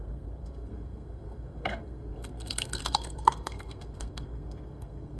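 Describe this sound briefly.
A measuring scoop knocking and scraping against a stainless steel canning funnel while jam is poured into jars.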